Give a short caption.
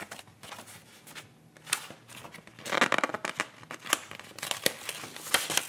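Paper sticker sheets handled and stickers peeled off their backing paper: crinkling and peeling rustles in irregular bursts.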